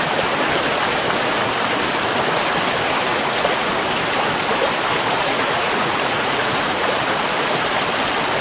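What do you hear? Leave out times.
Water of a stream running, an even, unchanging rush.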